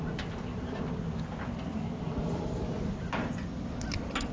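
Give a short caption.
Flower stems and foliage rustling softly as they are tucked into an arrangement, over a faint steady background hum.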